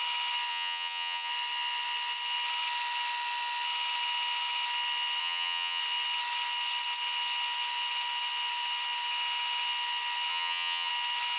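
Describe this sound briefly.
A small wood lathe runs with a steady high whine while a hand-held turning tool cuts a spinning wooden blank, the cutting coming in repeated hissing passes.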